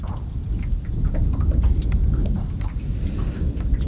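Wind buffeting the camera microphone: a loud, ragged low rumble, with a few faint ticks over it.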